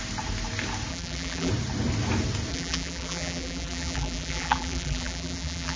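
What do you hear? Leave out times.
Minced meat, onion, carrot and walnuts sizzling in a nonstick frying pan as a silicone spatula stirs them.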